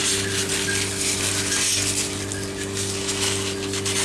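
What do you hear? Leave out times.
A steady low hum, with faint, irregular soft ticks and pattering over it.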